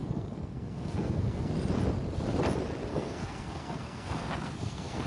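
Motorboat running at speed over open water: wind buffets the microphone over the rush of the hull's wake and spray.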